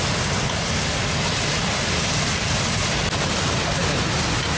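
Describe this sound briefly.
Chicken pieces frying in a pan over an open wood fire: a steady, even sizzle with a few faint crackles.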